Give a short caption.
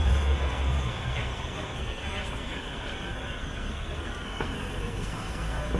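A tram passing.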